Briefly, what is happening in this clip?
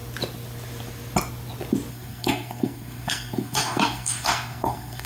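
A plastic Elmer's School Glue bottle squeezed by hand as glue is pushed out.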